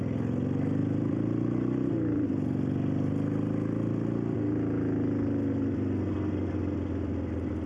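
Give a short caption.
1965 Harley-Davidson XLCH Sportster's 883 cc Ironhead V-twin running at low revs.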